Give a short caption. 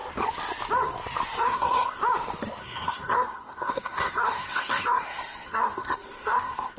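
A dog barking repeatedly in play.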